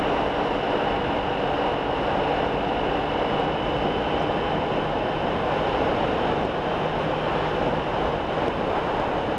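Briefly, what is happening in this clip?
Honda ST1300 motorcycle cruising at a steady speed: a loud, even rush of wind and road noise over the steady drone of its V4 engine.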